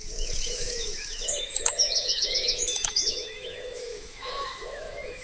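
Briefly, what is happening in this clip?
Birds chirping in many short calls over a steady background.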